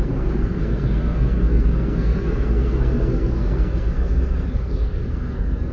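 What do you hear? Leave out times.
Steady low rumble and hiss of a cable car cabin riding along its cable.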